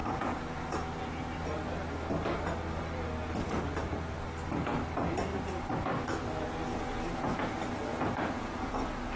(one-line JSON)
{"title": "Peñitas, Jardines del Moral, León, Gto., Mexico - Tenería Clavando", "date": "2019-08-08 10:37:00", "description": "A tannery in which the old-style skins are tanned.\nA person is heard nailing the skin to a board to immediately put it to dry next to fans that are also heard.\nI made this recording on August 8, 2019, at 10:37 a.m.\nI used a Tascam DR-05X with its built-in microphones and a Tascam WS-11 windshield.\nOriginal Recording:\nType: Stereo\nUna tenería en la que se curten las pieles al estilo antiguo.\nSe escucha a una persona clavando la piel a una tabla para enseguida ponerla a secar junto a ventiladores que también se escuchan.\nEsta grabación la hice el 8 de agosto 2019 a las 10:37 horas.", "latitude": "21.15", "longitude": "-101.69", "altitude": "1818", "timezone": "America/Mexico_City"}